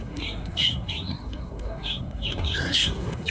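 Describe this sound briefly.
White pigeon pecking mixed birdseed off stone paving: irregular light ticks of the beak striking seed and stone.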